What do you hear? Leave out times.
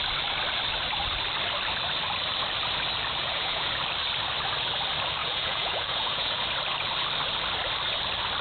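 Shallow stream running over and between rocks: a steady rush of water with trickling.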